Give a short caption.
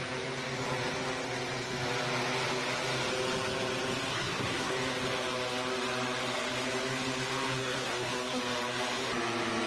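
Six-rotor agricultural spraying drone in flight.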